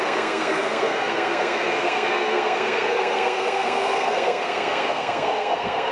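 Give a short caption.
Kintetsu 21000 series Urban Liner plus electric express train pulling out of an underground station. Its traction motors give a whine that slowly rises in pitch as it speeds up, over a steady rumble of wheels on rail.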